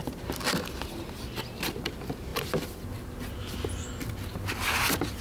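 Cardboard box being opened by hand: a few sharp clicks and taps from the flaps, then a brief scraping rustle near the end as the cardboard packing insert is drawn out.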